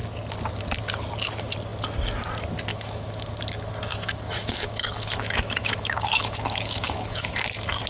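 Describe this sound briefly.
Close-miked chewing and biting of saucy, spicy chicken: a dense run of short, wet mouth clicks and smacks, with the odd scrape of a fork against the bowl. A steady low hum runs underneath.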